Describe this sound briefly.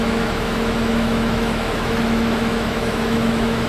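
VR Sr1 electric locomotive drawing slowly in along the platform: a steady electrical hum with two constant tones over an even rumble.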